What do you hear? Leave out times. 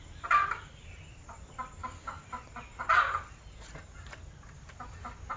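A chicken clucking in quick steady runs, each run topped by a louder call.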